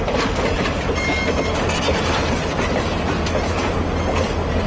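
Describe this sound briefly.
Passenger coaches rolling past, their wheels clicking over the rail joints in a steady clickety-clack.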